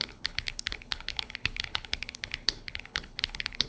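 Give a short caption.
Continuous typing on a CIY GAS67 gasket-mounted keyboard with lubed KTT Kang White linear switches, a polycarbonate plate with silicone foam dampening, and GMK cherry-profile ABS keycaps. The keystrokes come as a dense, steady run of clacks with a few brief pauses.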